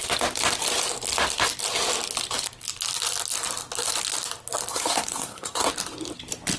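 Scissors cutting through a sheet of Reflectix, the foil-faced bubble-wrap insulation crackling and crinkling as it is cut and handled, in irregular runs with short pauses.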